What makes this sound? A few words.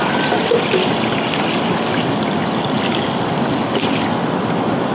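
fishing reel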